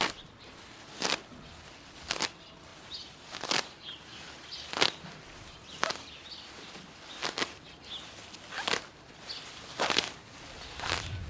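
Fresh herbs being picked by hand from the grass: about ten short, sharp tearing snaps of stems and leaves, roughly one a second.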